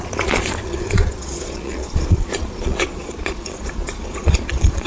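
Close-up chewing of a chicken nugget, with many small wet mouth clicks and a few soft low thumps from the jaw.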